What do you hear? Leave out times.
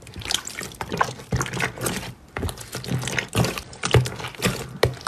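Hands squishing and kneading slime, in three clips. First comes dense wet squelching and crackling from clear jelly slime. Softer crackling follows from fluffy white slime.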